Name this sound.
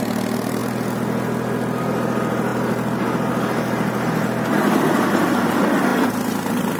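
tractor engine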